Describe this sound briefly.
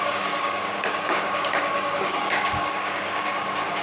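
Chopped onions and tomatoes sizzling in hot oil in a wok.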